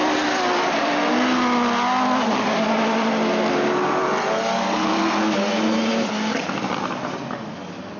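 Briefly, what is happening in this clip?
Autocross buggies racing on a dirt track, their engines revving up and down through gear changes.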